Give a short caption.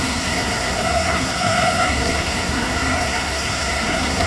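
Realacc RX130 micro quadcopter hovering, its small brushless 1306 motors and 3-inch tri-blade props giving a steady whine whose pitch drifts slightly up and down with the throttle, over a steady hiss.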